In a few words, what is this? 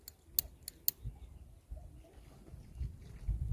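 lighter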